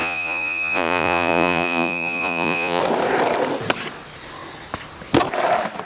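Skateboard rolling on a hard surface, with several sharp clacks of the board striking the ground, the loudest a little past the middle.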